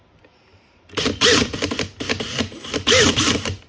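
Makita XPH12 brushless cordless drill run briefly twice, the motor and gears whirring up in pitch and back down each time, with rattling clicks.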